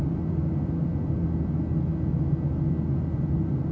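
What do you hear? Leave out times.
Steady drone of an airliner's jet engines and airflow heard from inside the cabin in flight: an even, deep rumble with faint steady tones above it.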